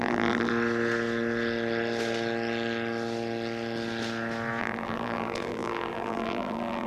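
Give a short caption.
Desert Aircraft DA-70 twin-cylinder gasoline engine of a large RC aerobatic plane in flight, driving a 24x10 carbon-fibre propeller.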